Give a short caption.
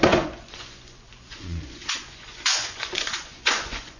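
Cardboard packaging being handled: a small box opened and its insert pulled out, with irregular rustling, scraping and sharp clicks, a few louder than the rest.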